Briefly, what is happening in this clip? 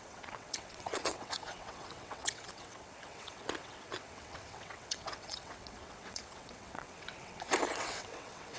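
Close-up eating sounds of a person chewing mouthfuls of pakhala, rice soaked in water, eaten by hand with greens and egg bhujia.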